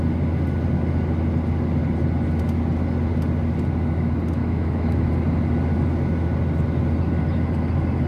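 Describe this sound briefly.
Steady cabin noise inside a Boeing 737-900ER in flight: its CFM56-7B turbofan engines and the airflow make a loud, even low rumble with a few faint steady tones above it.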